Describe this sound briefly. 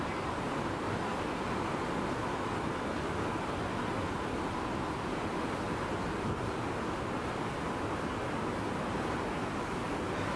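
Steady rushing noise aboard a moving ferry: wind on the microphone and water rushing past the hull, unbroken throughout, with a faint steady hum underneath.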